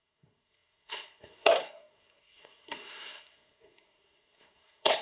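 Metal drywall taping knife working joint compound: a few sharp scrapes and clacks, the loudest with a short metallic ring, and a softer scraping swipe around the middle.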